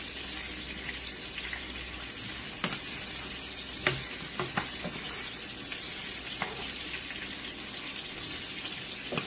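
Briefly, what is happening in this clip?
Sliced onion rings sizzling in oil in a frying pan, being softened until half-cooked and turning translucent.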